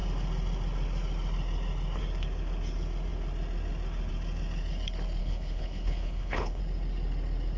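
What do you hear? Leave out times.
Steady low drone of a heavy machinery engine running.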